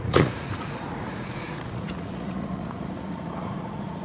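A car engine idling steadily under a low hum, after a brief sharp noise about half a second in.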